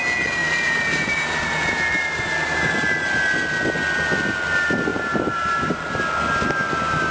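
Westinghouse J34 turbojet on a test stand spooling down, its whine falling steadily in pitch throughout, over a loud rough rush of engine noise.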